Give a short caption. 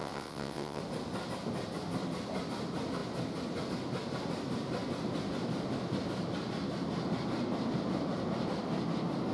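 Rebuilt Bulleid Merchant Navy class steam locomotive 35028 Clan Line, a three-cylinder 4-6-2, working under steam with a fast, regular exhaust beat and steam hiss, growing steadily louder as it approaches and passes.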